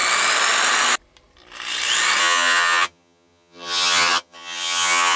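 Corded electric drill boring pilot holes into a wooden cabinet door in four bursts, two longer then two short, its motor whine rising as it spins up each time. The bursts are kept short to start the holes gently without going through the thin door.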